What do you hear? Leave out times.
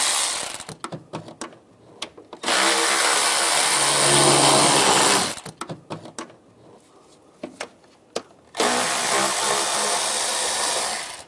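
Cordless electric ratchet with an 8 mm socket spinning out intake manifold bolts.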